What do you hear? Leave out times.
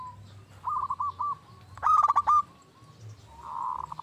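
Zebra dove (perkutut) cooing.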